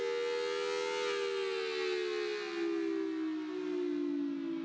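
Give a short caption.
Federal Sign & Signal Thunderbolt 1003 siren sounding its two-tone chord, from a 5/6 port ratio, on the attack signal, a wail.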